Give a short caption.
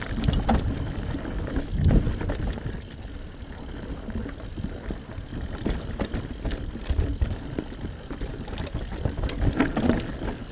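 Mountain bike descending rough singletrack: tyres rolling over dirt, rocks and roots, with the chain and frame rattling and sharp knocks from hits.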